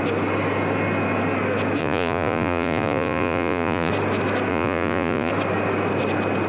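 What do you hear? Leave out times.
Steady whirring machine noise of a large UV flatbed printer running, with a constant low hum and crowd chatter behind it.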